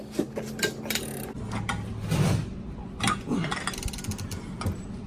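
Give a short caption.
Large ratchet with a pipe extension clicking, with metal clinks, as it is cranked by hand to drive a press shaft and push a seized front wheel bearing out of a steering knuckle.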